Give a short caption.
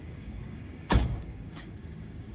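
A car door opening with small clicks and rustles.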